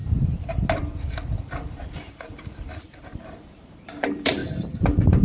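Drum brake hardware being worked by hand and with pliers: scattered metal clicks, scrapes and knocks as a spring or clip is fitted, with the heaviest knocks near the end.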